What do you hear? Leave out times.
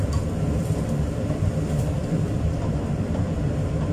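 A steady low rumble under a few faint scrapes and clinks of a spatula stirring jengkol pieces in a metal wok.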